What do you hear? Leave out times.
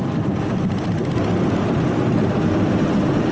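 Engines of vintage road rollers running as the machines drive slowly past one after another.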